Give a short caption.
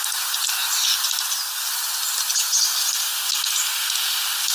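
Irregular sharp taps and clicks of a Eurasian nuthatch pecking at sunflower seeds on a feeder tray, over a steady hiss.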